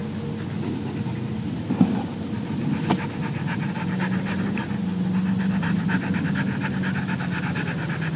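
A dog panting quietly and fast, with two brief knocks about one and a half and two and a half seconds in.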